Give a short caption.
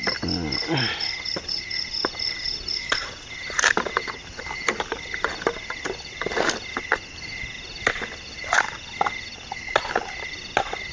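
A blade chopping at a wooden branch for firewood.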